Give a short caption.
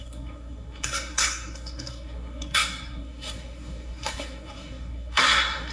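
A fork clinks and scrapes on a plate a few times.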